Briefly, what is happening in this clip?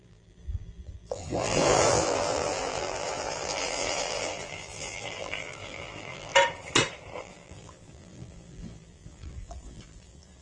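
Hot caramelized sugar meeting milk in a pot.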